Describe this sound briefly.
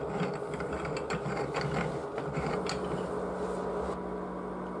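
Brass pipe union nuts and fittings of a backwash water filter being screwed on by hand and shifted into line: irregular small metallic clicks and ticks, with a faint steady hum underneath.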